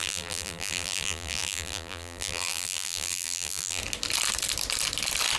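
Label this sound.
candy wrapper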